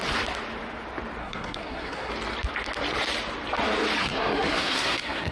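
Wading through water in a brick culvert: the water sloshes and splashes in surges with each stride, with sharp clicks throughout.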